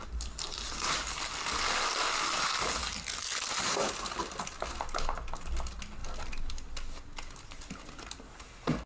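Trading cards and their wrappers handled on a table: a loud crinkling rustle for about two seconds, then light clicks and taps as cards are sorted, and a low bump near the end.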